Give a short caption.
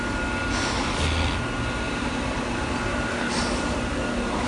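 Dog snoring in its sleep.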